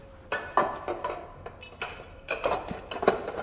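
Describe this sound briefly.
Metal clinks and clothing rustle as a church chalice is grabbed and pushed inside a jacket.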